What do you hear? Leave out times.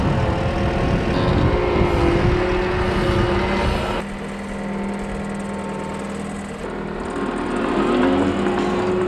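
Diesel engine of a John Deere compact track loader running steadily while it carries and sets down a round hay bale on a bale spear.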